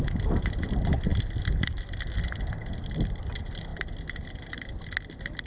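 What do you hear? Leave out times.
Wind buffeting the microphone in an uneven rumble, with many small sharp clicks scattered through it.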